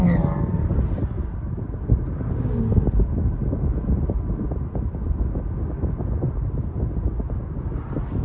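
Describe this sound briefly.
Porsche 718 Boxster driving on the road.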